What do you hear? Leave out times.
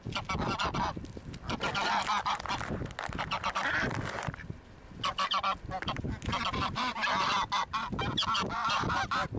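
A flock of domestic geese honking loudly, many calls overlapping nearly without pause, as they crowd in begging for food.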